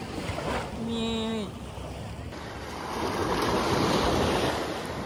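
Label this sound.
waves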